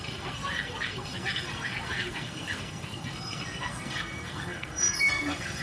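Flock of small songbirds chirping and calling in quick, overlapping short notes. A thin, steady high tone sounds for the first half, and a louder, sharp, high call comes about five seconds in.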